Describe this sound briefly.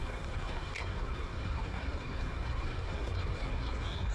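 Shallow creek water running over rocks, a steady rushing wash.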